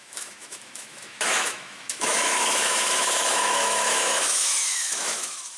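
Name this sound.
jigsaw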